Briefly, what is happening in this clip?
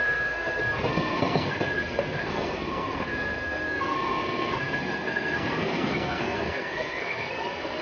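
Passenger coaches rolling along the station track, wheels clattering, with several rising squeals.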